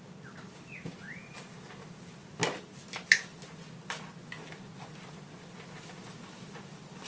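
A few short, sharp clicks and knocks from backpack gear being handled. The loudest comes about a third of the way in, between quieter ones just before and after.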